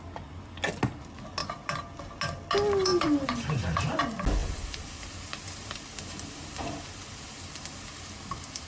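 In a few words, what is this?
water tap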